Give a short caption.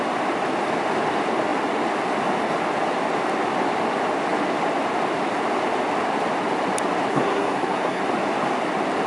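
River water rushing over rocks and through shallow rapids: a steady, even rush with no pauses.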